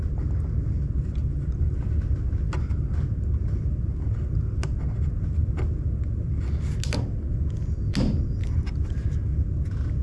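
Scattered light clicks and knocks from a PEX pipe being twisted and pulled in a brass SharkBite push-fit tee, the sharpest about eight seconds in, over a steady low rumble.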